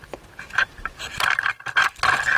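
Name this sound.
camera handling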